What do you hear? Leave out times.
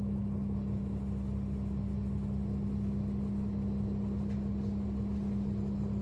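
Caterpillar C13 ACERT diesel engine of a NABI 40-foot suburban transit bus running at a steady pitch, heard from on board.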